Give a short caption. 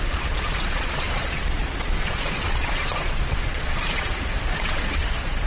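Low rumble of wind on the microphone and faint water sounds around a small boat.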